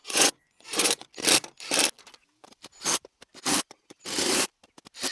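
A Ryobi ONE+ 18 V cordless impact driver driving screws through the awning arm bracket into the caravan wall, in about nine short bursts of rattling, each under a second long.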